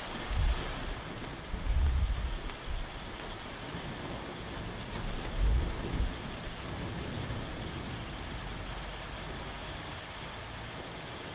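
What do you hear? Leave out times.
Steady rain falling.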